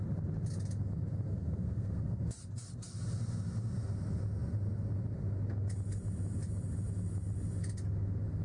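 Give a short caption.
Train running, heard from the driver's cab as a steady low drone.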